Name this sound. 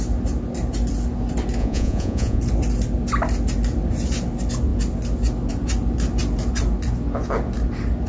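parrot claws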